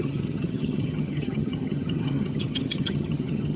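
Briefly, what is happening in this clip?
Shallow muddy water splashing and draining as a woven bamboo fishing basket is dipped and lifted.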